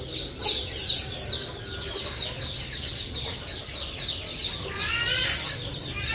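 Chickens calling: a fast run of short, high, falling peeps, about four a second, then from about four and a half seconds in louder, fuller calls that rise and bend in pitch, over a low steady hum.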